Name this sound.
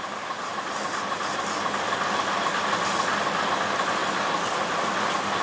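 railcar engine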